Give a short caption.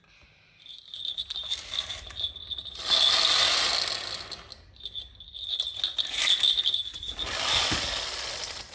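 A battery-powered plastic walking toy's motor and gears whirring and rattling as it moves, with a steady high whine through much of it. It comes in several stretches broken by short pauses.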